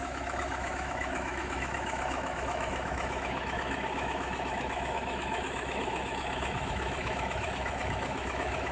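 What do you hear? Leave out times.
Diesel engine of a BEML crawler bulldozer running steadily as the machine pushes wet soil with its blade.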